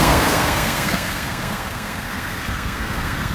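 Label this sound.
rushing noise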